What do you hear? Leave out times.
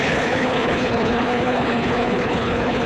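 Onboard sound of a homemade radio-controlled model plane in flight: its motor and propeller run with a steady whine that sags slightly in pitch now and then, under loud wind rush on the microphone.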